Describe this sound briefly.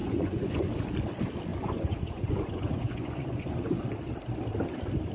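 Wind buffeting the microphone over choppy lake water, a steady low rumble with small irregular gusts and splashes.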